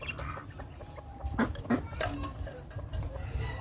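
Caged quail giving short, scattered 'chup' calls, a handful of separate sharp notes over a few seconds, which the keeper puts down to feeding time.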